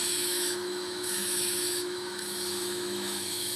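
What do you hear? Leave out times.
Heel scouring machine running, its abrasive drum sanding the stacked leather heel of a cowboy boot.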